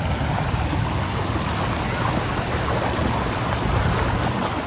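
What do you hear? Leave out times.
Shallow, fast river water rushing over a rocky riffle, with splashing from legs wading through the current.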